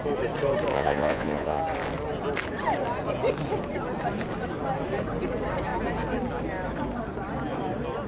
Südstadt, Bonn, Deutschland - Spring evening at Bonn
Churchbells ringing, a helicopter flying above, people are sitting on the lawn in front of the University of Bonn, chatting, drinking their first spring beer, playing guitar, wearing t-shirts. I walk towards the Biergarten packed with people who ssem to have switched immedeately from winter to spring/summer mood.
Bonn, Germany, 22 March 2012